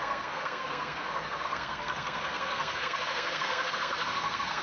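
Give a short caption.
A MTH RailKing O-gauge Southern streamlined Hudson model steam locomotive and its freight cars running around a three-rail layout: a steady whining hum with wheel and track noise.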